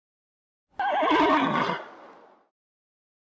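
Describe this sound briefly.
A horse neighing again and again: a loud whinny with a quavering pitch that trails off.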